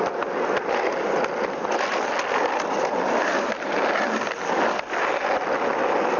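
Skateboard wheels rolling over rough asphalt: a loud, steady gritty rumble, with a few sharp clacks of the board.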